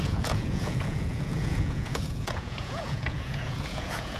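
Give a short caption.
Skateboard wheels rolling on concrete with a steady rumble, broken by sharp clacks of the board popping and landing.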